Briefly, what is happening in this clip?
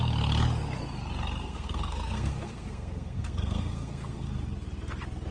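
Lifted Nissan Big-M pickup's engine revving in repeated surges as the truck climbs a steep dirt trail.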